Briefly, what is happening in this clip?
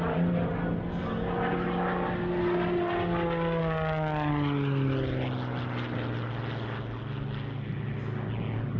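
MXS-RH single-engine aerobatic monoplane's piston engine and propeller running in flight, a steady pitched hum with many overtones.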